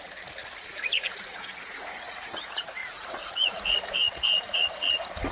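Small birds chirping and trilling, ending with a run of about six quick repeated notes, over the faint trickle of spring water running into stone troughs.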